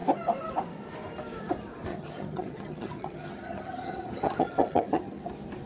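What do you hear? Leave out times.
Chickens clucking.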